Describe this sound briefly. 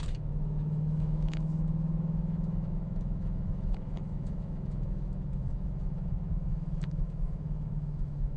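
Hennessey HPE850-tuned Dodge Challenger Hellcat's supercharged 6.2-litre Hemi V8 running steadily at low speed with its exhaust cutouts open, a deep, even engine sound heard from inside the cabin. A few faint clicks sound over it.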